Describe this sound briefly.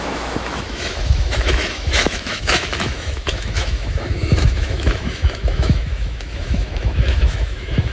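Footsteps crunching through dry leaves and twigs on a forest trail, irregular steps with a low rumble on the microphone.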